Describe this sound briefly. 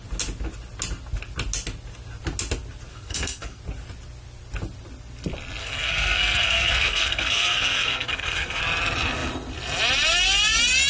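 Pororo plastic toy forklift being worked by hand.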